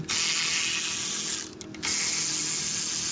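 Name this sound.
electric ratchet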